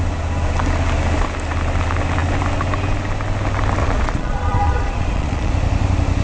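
Heavy rain falling and spattering on a BMW motorcycle and its rider, over the steady low hum of the bike's engine at slow road speed. A short horn toot sounds about four and a half seconds in.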